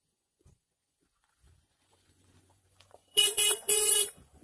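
Car horn honking three quick toots, the last a little longer, from a silver compact MPV as it pulls away.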